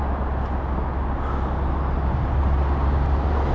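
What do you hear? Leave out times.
Steady low rumble of road traffic on the bridge overhead, with no single vehicle standing out.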